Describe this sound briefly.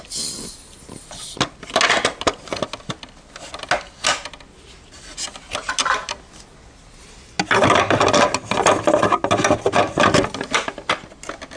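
Small objects being handled close by.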